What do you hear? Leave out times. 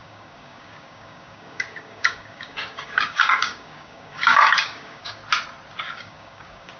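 Hands handling a plastic toy RC car chassis and its circuit board.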